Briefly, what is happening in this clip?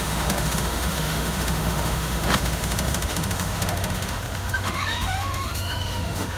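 Small six-wheel-drive robot's electric motors, taken from kids' motor scooters, driving its wheels through bicycle chains.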